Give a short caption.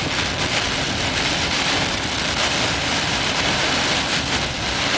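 Heavy rain hitting a car's windshield and roof, heard from inside the car: a loud, steady hiss.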